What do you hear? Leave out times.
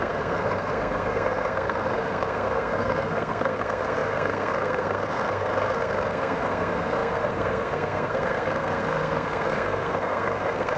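Large electric blender motor running at a steady whine as it whips garlic sauce, with oil poured in little by little to emulsify it into a thick cream.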